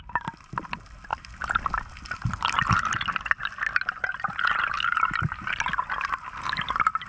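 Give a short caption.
Underwater sound through a camera housing: a faint steady hiss with scattered sharp clicks.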